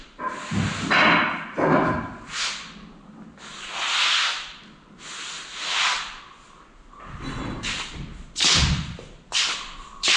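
Irregular rustles and a few dull thuds as a handheld camera is carried across a hardwood floor: footsteps and camera-handling noise, with the loudest thud near the end.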